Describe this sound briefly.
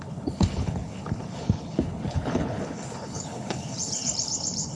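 Scattered knocks and bumps of a coroplast kayak hull and paddle against a wooden jetty as a person gets in and out of the boat, over a steady low outdoor rumble. A bird's short high trill repeats several times.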